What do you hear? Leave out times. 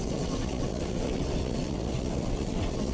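BR Standard Class 9F 2-10-0 steam locomotive running under way: a steady, loud, noisy rumble with faint clicks of the wheels over the rail joints.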